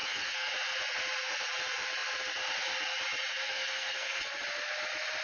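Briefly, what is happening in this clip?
Electric angle grinder running with its disc ground against a piece of metal: a loud, steady hiss with a motor whine that wavers slightly with the pressure.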